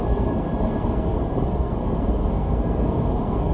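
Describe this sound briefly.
Steady in-flight drone of airflow and engines heard inside an aerial-refuelling tanker's boom operator station, with a thin steady whine over it.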